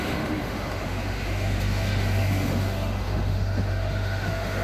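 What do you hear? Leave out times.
Mercedes-Benz truck's diesel engine running as the truck pulls away past the listener.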